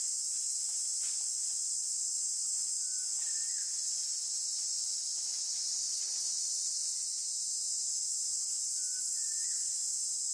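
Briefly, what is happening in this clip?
Loud, steady, high-pitched chorus of forest insects droning without a break.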